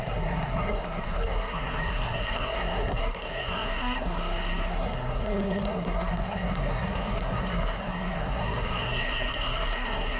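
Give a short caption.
Kart engine heard from on board at racing speed.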